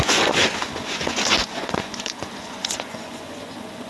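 Handling noise from fingers on a touchscreen device: a quick run of sharp clicks, taps and rustles for about two seconds, then a few scattered clicks over a faint steady hum.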